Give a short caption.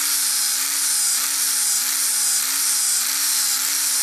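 Small electric power tool running with a hissing grinding or sanding noise, its motor note dipping and wobbling in pitch as it is pressed into the work.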